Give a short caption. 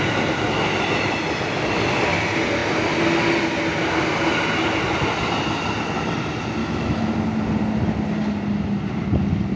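A JR 203 series electric commuter train passing close by on the track, with a steady rush of wheels on rail and a faint high wavering whine.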